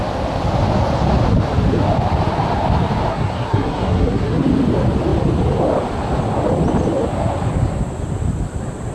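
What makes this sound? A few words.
wind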